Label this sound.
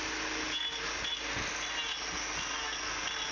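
hoof grinder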